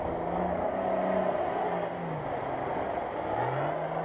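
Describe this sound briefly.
Modified off-road 4x4's engine revving hard as it pushes through deep mud.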